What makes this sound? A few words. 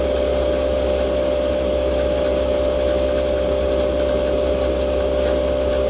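fuel pump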